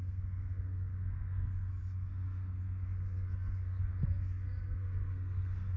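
Steady low rumble of open-air ambience, with a few faint high chirps above it.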